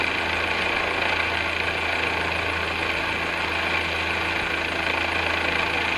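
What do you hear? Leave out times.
Helicopter hovering overhead: a steady, unbroken running of turbine and rotor.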